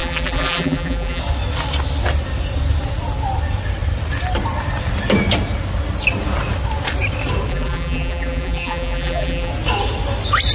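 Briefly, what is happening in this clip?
Outdoor insect drone, one steady high tone, over a low background hum.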